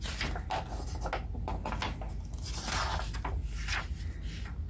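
Paper pages of a Heavy Metal magazine being turned by hand: soft rustling with a string of short, sharp paper flicks and crinkles.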